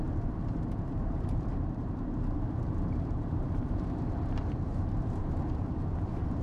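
Steady road and engine noise inside the cabin of a moving car: a low rumble with a faint hum and a few light ticks.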